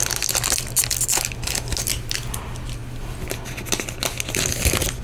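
Plastic booster-pack wrapper being torn open and crinkled by hand. Dense crackling in the first second and a half, then scattered crackles and ticks.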